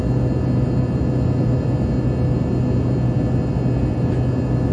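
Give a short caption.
Steady cabin drone of an Embraer ERJ-135 regional jet in flight, from its two rear-mounted Rolls-Royce AE 3007 turbofans and the airflow over the fuselage.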